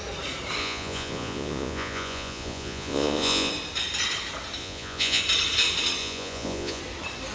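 Restaurant dining-room background: a steady hum with occasional clinks of dishes and cutlery.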